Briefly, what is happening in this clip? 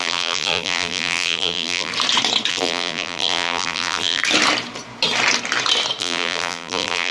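Slotted metal spatula scraping and clattering around a metal wok as clams in their shells are stir-fried in a thick sauce, the shells rattling against the pan and each other.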